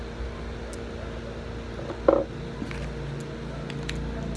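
Steady electrical room hum, with faint clicks of a small plastic cosmetic tube being handled and opened by fingers, and one short dull knock a little over two seconds in.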